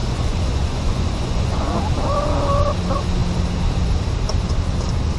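Hens clucking softly as they forage, with one drawn-out call about one and a half to two and a half seconds in, over a steady low rumble.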